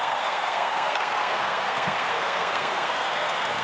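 Large football stadium crowd cheering and applauding a goal just kicked, as an even, sustained wash of noise.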